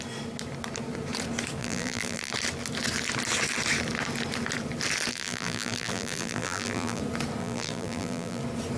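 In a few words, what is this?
packaging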